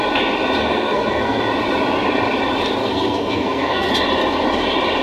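Cabin noise inside a moving ZiU-682G-016.03 trolleybus: a steady rumble of the running trolleybus and its tyres on the road, with a faint steady whine.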